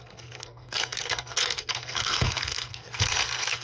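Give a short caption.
Plastic shrink wrap crinkling and tearing as it is peeled off a metal Poké Ball tin, with irregular sharp clicks and knocks from handling the tin.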